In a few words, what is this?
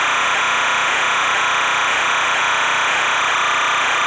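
hiss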